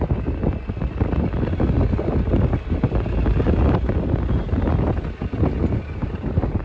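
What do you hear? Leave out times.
Wind buffeting the microphone while riding on a moving two-wheeler, mixed with engine, tyre and passing traffic noise.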